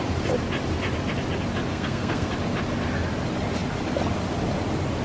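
A doodle dog panting steadily.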